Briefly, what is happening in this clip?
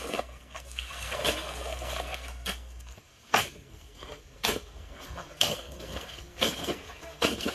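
Steel shovels scraping and chopping through a wet sand, gravel and cement mix on the ground.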